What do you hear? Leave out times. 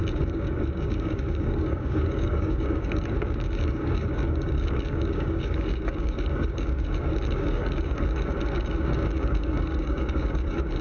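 Wind buffeting the microphone of a handlebar-mounted camera on a racing tandem descending at speed: a steady, loud rush with no break.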